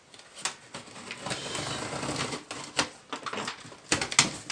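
Scissors cutting through the packing tape and cardboard of a shipping box: a stretch of scraping and rustling in the middle, with sharp snips and clicks, the loudest of them a little after four seconds in.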